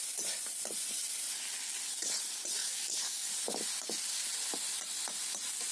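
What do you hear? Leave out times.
Vegetables frying in oil in a metal kadai, sizzling steadily, while a metal spatula stirs and scrapes against the pan with frequent short clicks and scrapes.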